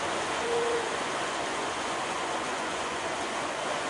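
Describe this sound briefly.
Steady heavy rain, an even hiss with no breaks.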